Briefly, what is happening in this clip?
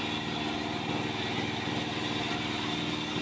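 Large sawmill band saw and its drive running steadily with a constant hum, its blade turning without a clear cut.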